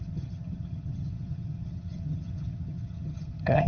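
Dry-erase marker writing on a whiteboard: faint short strokes and taps as letters are drawn, over a low steady hum.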